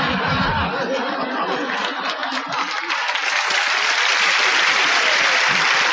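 Audience laughing and applauding, a dense, steady sound of many hands clapping mixed with laughter.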